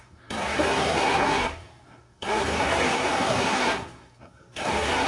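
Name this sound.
winch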